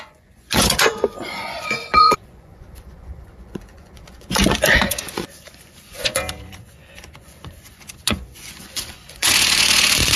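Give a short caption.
Metal hand tools clinking and clicking against the rear axle bolts, with wrench extensions knocking about.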